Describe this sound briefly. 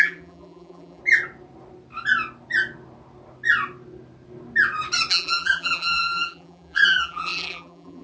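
Cockatiel giving a long series of short, separate chirping whistle calls, many falling in pitch.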